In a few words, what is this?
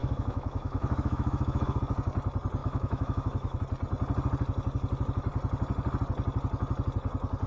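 motorcycle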